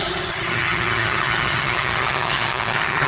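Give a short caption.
Farm tractor's diesel engine running steadily under load, pulling a Bergmann muck spreader whose rear beaters are throwing manure, with a steady whine from the machinery.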